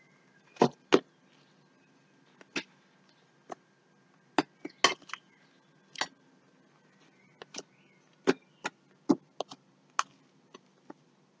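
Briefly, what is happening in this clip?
Fluffy slime being kneaded and folded by hand, giving irregular sharp clicks and pops, about twenty of them, some in quick pairs.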